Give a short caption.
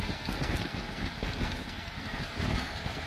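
Heavy diesel engines of earth-moving machines running steadily.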